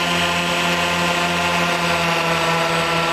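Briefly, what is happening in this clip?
Propeller motors of a remote-control blimp, heard close up from the blimp itself, running with a steady drone.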